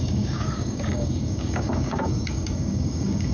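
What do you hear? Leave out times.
Steady night chorus of crickets and other insects over a low background rumble.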